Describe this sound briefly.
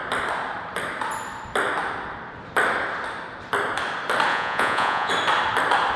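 Table tennis ball struck back and forth by rubber-faced paddles and bouncing on the table in fast rallies.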